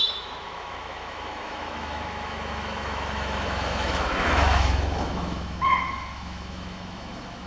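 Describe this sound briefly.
Two short, sharp alarm calls from spotted deer (chital).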